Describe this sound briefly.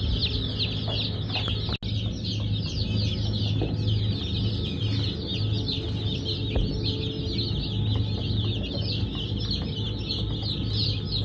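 A crowd of baby chicks peeping continuously, many high chirps overlapping into a steady chorus.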